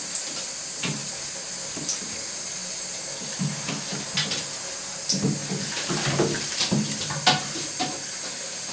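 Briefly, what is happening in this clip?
Kittens playing in a bathtub.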